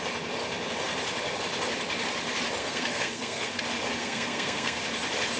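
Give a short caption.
Track noise of an LHB passenger coach running at speed, heard from a window seat: a steady rushing rumble of steel wheels on rail, dense with rapid clicks.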